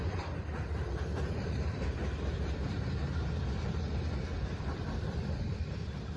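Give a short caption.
Freight cars of a passing freight train rolling by close, steel wheels running on the rails: a steady, loud rolling noise from tank cars, boxcars and centerbeam lumber flatcars.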